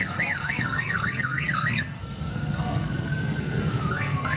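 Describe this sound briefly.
Motorcycle engines rumbling as a line of bikes rides past, with sirens sounding over them.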